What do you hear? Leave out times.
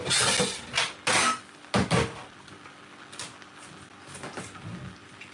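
Kitchenware handled off camera: three short clatters, a scrape.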